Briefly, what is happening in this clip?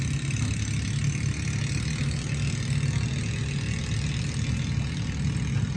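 An engine running steadily with a low, even hum, with a constant hiss over it.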